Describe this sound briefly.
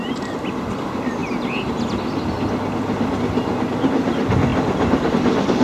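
LMS Princess Coronation Class 4-6-2 steam locomotive 46233 Duchess of Sutherland approaching under steam with its train, the sound growing steadily louder as it nears.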